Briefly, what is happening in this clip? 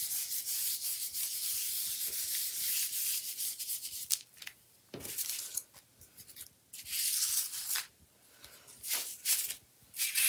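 Stencil brush dabbing paint rapidly through a plastic polka-dot stencil onto paper, a quick scratchy rubbing.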